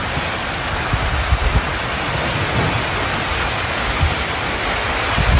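Heavy typhoon rain falling steadily on corrugated metal roofs and floodwater, a continuous even hiss. A few short low thumps break in now and then, the strongest near the end.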